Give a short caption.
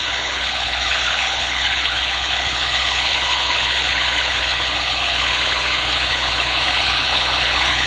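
Farm tractor's diesel engine running steadily under load as it pulls a harrow through ploughed soil.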